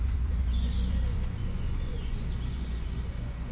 Soundscapes > Urban
A recording in a residential area.
ambience, birds, Field, recording, residential, traffic